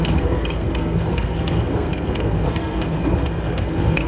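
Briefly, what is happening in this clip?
Ohmi Railway electric train running between stations, heard from inside the passenger car: a steady rumble of wheels on the rails with a constant hum, overlaid by quick rattling ticks from the car body.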